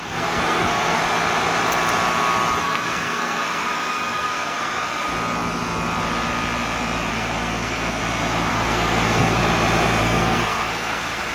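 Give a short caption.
Running central-AC condenser unit, its fan and compressor humming steadily, with misting nozzles hissing as they spray water onto the condenser coil.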